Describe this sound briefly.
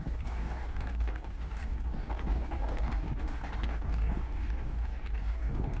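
Wind buffeting the microphone over mountain-bike tyres rolling on a dirt and gravel trail, with constant small clicks and rattles from the bike over the rough ground.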